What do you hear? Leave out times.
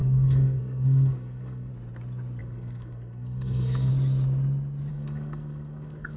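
Jeep Wrangler's engine heard from inside the cab, running low and steady while crawling a rocky trail.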